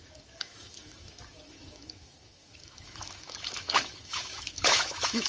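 A fishing net being swept through shallow muddy water and lifted out. Quiet at first, then sloshing and splashing build from about two and a half seconds in, with the loudest splash near the end as water pours off the net.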